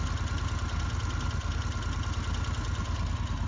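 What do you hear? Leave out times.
Moto Guzzi Quota 1000's air-cooled 90-degree V-twin running at a fast idle, the fault being that it will not idle down even with the idle screw all the way out.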